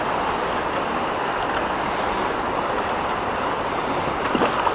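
Steady rush of a shallow, stony river flowing past, with a few small knocks near the end.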